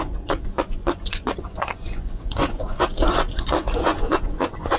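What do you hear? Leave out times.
Close-miked chewing of sea grapes, with many small crisp clicks and wet crunches as the beads burst in the mouth.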